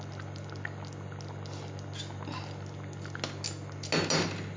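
Thick yellow-pea curry still bubbling in a black iron kadhai, small scattered pops over a steady low hum. About four seconds in, a ladle scoops and scrapes in the pan twice, louder than the bubbling.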